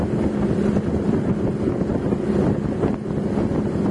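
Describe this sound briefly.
Motorboat engine running steadily at cruising speed, a constant drone, with wind rushing over the microphone.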